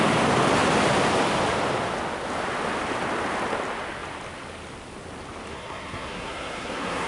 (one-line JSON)
{"title": "Chenggong Township, Taiwan - Sound of the waves", "date": "2014-09-08 10:04:00", "description": "Sound of the waves\nZoom H2n MS +XY", "latitude": "23.13", "longitude": "121.40", "altitude": "1", "timezone": "Asia/Taipei"}